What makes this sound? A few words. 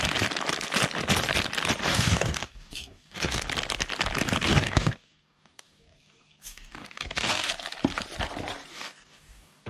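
plastic bag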